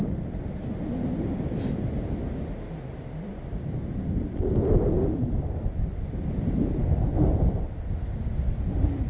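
Wind buffeting the camera's microphone in flight under a tandem paraglider: a loud, gusting low rumble that eases off briefly and swells again about four and a half seconds in.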